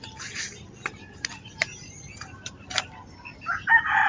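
A rooster crowing once near the end, a single drawn-out call that stops abruptly. Before it, only faint scattered clicks and rustles.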